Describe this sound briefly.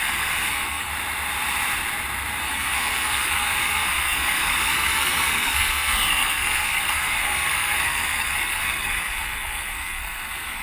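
Wind rushing over a helmet-mounted action camera on a fast road-bike descent.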